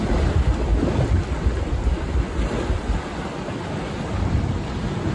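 Ocean surf breaking and washing over sand and around rocks, with wind buffeting the microphone; the wash eases off a little past the middle.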